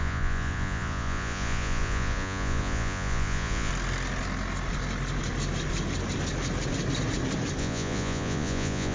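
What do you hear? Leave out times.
Farm tractor engine running steadily at idle, heard close up.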